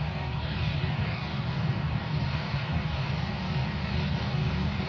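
Airbus A320-232's twin IAE V2500 turbofan engines running at low thrust as the airliner rolls slowly down the runway: a steady rumble with a faint whine over it.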